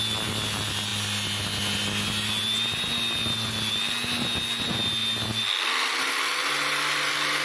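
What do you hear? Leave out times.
Angle grinder running with its disc grinding metal on a washing machine motor, throwing sparks.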